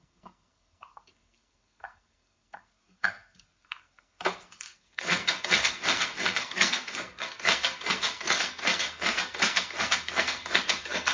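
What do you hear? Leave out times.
A few scattered knocks and taps.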